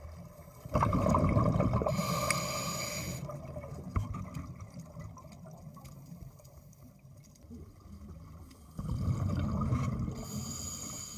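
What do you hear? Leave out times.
Scuba regulator exhaust bubbles underwater: a diver's breathing.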